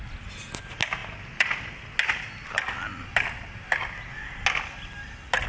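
Footsteps on dirt ground at walking pace, about ten short crunching steps, over a low steady background rumble.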